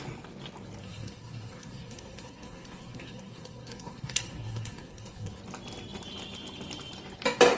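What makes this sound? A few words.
ladle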